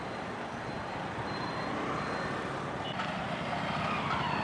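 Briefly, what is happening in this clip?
Road traffic at a junction: motorcycles, scooters and cars passing, engines running and tyres on the road.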